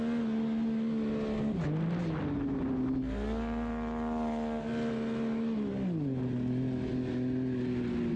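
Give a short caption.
Yamaha snowmobile engine under riding throttle. It revs up and drops back many times.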